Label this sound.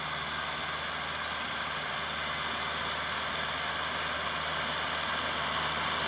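tractor engine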